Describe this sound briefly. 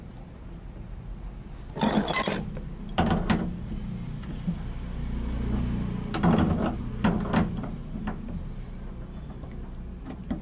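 Brass refrigerant fittings and metal tools at an air conditioner outdoor unit's service valve clinking and clicking, in scattered sharp knocks.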